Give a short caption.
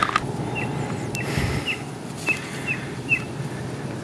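Songbird calling.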